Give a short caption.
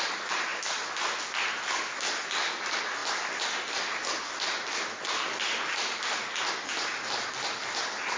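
Audience applauding.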